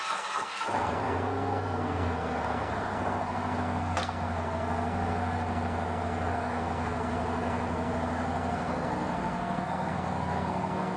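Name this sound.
motorcycle engine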